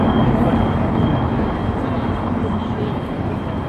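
Outdoor city ambience: a steady low rumble with faint background voices, and a thin high whine that comes and goes.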